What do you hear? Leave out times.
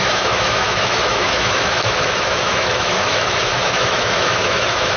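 Chicken pieces frying in oil in a pan, sizzling with a steady, even hiss.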